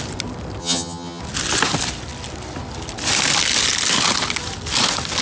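Plastic bags and film crinkling and rustling as a hand digs through dumpster contents, with a couple of sharp knocks; busiest from about three to five seconds in.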